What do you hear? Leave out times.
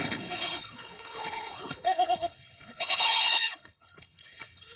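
Goats bleating.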